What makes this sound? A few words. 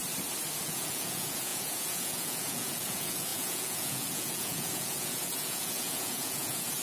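rain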